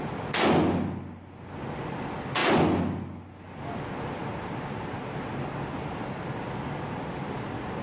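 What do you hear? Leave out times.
Gunshots from a firearm on an indoor range, each ringing and echoing briefly off the walls.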